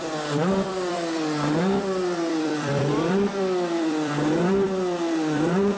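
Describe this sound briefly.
Aprilia RS 125 race bike's single-cylinder two-stroke engine revving.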